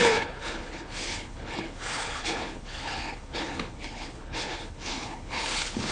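A person breathing heavily, quick audible breaths at about two a second.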